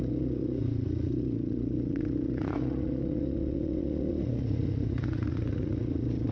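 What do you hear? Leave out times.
Single-cylinder four-stroke ATV engine running at steady trail speed.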